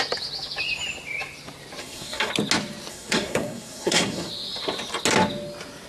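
Spark plug and tools being handled while the plug goes back into a Briggs & Stratton 450 series lawnmower engine: about four sharp clicks and knocks in the second half, the loudest near the end.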